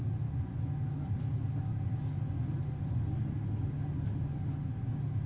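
Steady low mechanical rumble of a restaurant kitchen's ventilation fan running, with a faint hum of steady tones above it.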